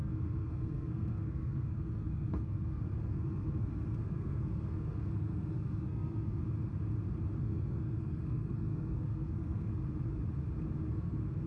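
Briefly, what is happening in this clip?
Boeing 777-300ER cabin noise during the climb after takeoff: the steady low rumble of its GE90 engines and rushing air, with a steady hum, heard inside the cabin over the wing.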